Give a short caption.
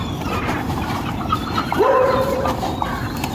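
A few short animal cries.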